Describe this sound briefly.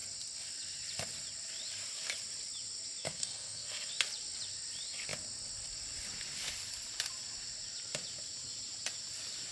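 Steady high-pitched insect chorus.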